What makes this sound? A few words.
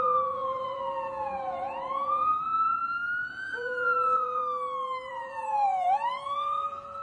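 siren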